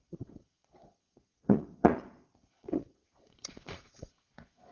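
A man gulping beer from a glass mug, three or four loud swallows. Then a few light knocks as the mug is set down on the table.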